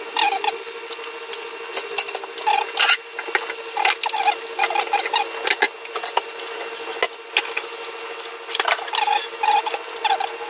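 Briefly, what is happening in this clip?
Kitchen faucet water running and splashing into a bowl while a live crab is scrubbed under it, with many short scratchy scrubbing sounds and sharp clicks against the shell. A steady hum runs underneath.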